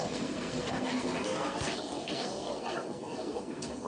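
Water dripping and splashing faintly as hands squeeze chopped mushroom pieces out of a steel bucket of water, pressing out the excess water, with a few light clicks.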